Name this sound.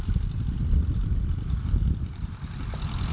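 propeller aircraft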